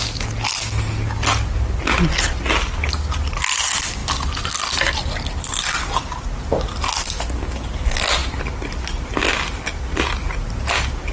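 Tortilla chips topped with nacho cheese being bitten and chewed: irregular crunches a few times a second, the loudest about three and a half seconds in.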